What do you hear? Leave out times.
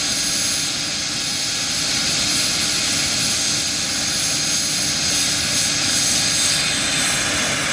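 Radio-controlled scale Alouette II helicopter running on the ground with its rotors turning, a steady whine with high tones.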